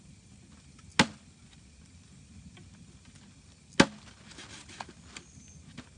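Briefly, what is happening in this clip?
Large knife chopping squirrel meat on a wooden block.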